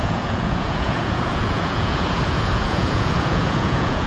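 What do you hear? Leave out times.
Steady rushing of wind buffeting the microphone over the sound of ocean surf, heaviest in the low rumble and without any rhythm.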